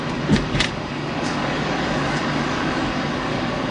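Car driving, its engine and tyres giving a steady low hum with road noise. A short knock comes about half a second in, with a sharper click right after it.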